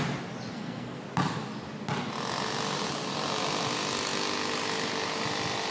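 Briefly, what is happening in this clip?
A basketball bouncing and hitting on a concrete court.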